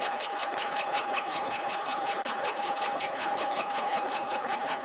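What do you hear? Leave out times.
Milling machine's face-milling cutter taking a decking cut across the cast-iron deck of a Willys L-134 engine block, flattening the warped surface. A steady whine with a rapid, even pulsing from the cutter's teeth striking the iron.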